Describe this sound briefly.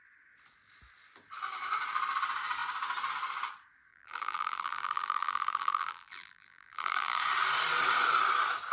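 Electric drive motor and gearbox of a home-built radio-controlled model tractor whining in stop-start runs as it is driven and turned.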